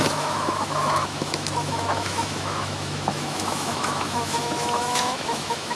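Backyard chickens clucking softly while they feed, with short calls and a few sharp ticks. The sound cuts off abruptly near the end.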